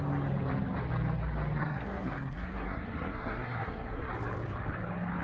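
Engine drone of an aerobatic display airplane flying overhead, steady and loud, its pitch wavering a little as it manoeuvres.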